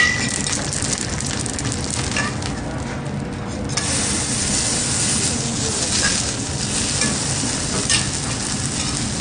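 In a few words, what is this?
frying food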